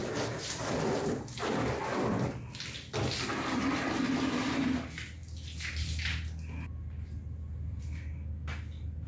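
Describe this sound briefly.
Garden hose running.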